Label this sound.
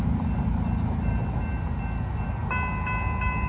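crossing bell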